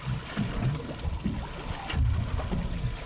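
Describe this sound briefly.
Wind buffeting the microphone in low, uneven rumbles, with water lapping against a small boat's hull.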